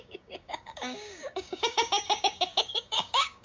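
A young girl laughing hard: quick runs of giggles, a short one at the start and a longer one from about one and a half seconds in.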